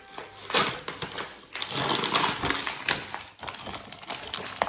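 Plastic dog-treat packaging crinkling and rustling as it is pulled open by hand, with many small crackles, loudest about halfway through.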